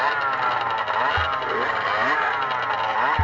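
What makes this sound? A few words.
motorcycle engine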